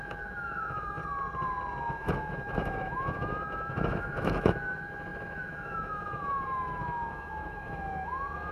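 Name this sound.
siren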